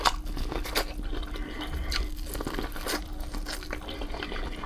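Corn on the cob being bitten and chewed: an irregular run of small crunches and wet clicks as the kernels are stripped from the cob.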